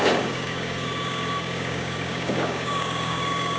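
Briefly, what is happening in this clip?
LS MT125 sub-compact tractor's diesel engine running steadily.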